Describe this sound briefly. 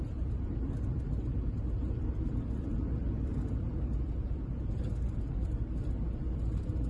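Steady low rumble of road and engine noise inside a vehicle's cab while it drives along a motorway.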